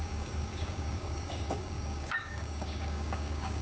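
A spatula stirring simmering broth in a granite-coated pan: a few light clicks and scrapes against the pan over a steady low hum.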